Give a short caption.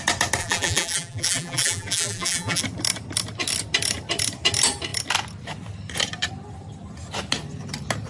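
Socket ratchet wrench clicking as it turns a mini motorbike's front axle nut.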